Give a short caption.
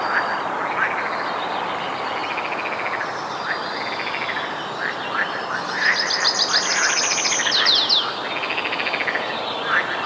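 Frogs croaking in chorus.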